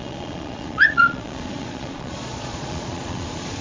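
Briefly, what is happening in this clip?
Steady hiss and low hum of the background noise in a large indoor hall.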